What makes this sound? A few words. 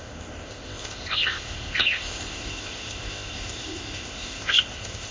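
budgie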